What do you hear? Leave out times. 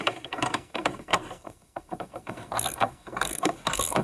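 Hand ratchet wrench clicking in runs as the bench vise's mounting bolts are tightened down.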